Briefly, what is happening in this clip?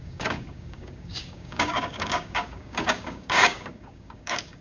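Irregular clicks and knocks of plastic and metal car parts being handled and fitted back on during reassembly of the car's front end.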